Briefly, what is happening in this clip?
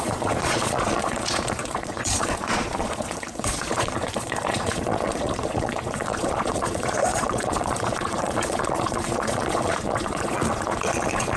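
Liquid bubbling at a steady boil, with scattered sharp clinks and knocks of metal utensils throughout.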